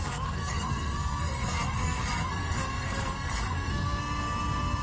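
A Dremel rotary tool grinds a dog's toenails, its small motor whining steadily. The pitch dips briefly about six times as the drum bears on the nail, then holds steady from about three and a half seconds in.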